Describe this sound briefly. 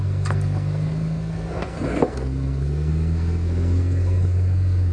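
Off-road vehicle's engine pulling over a rough, hilly dirt trail, its revs rising and falling several times.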